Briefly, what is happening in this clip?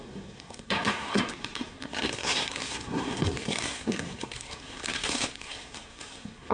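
Clear plastic shrink-wrap torn and crumpled as it is pulled off an iPad mini's cardboard box.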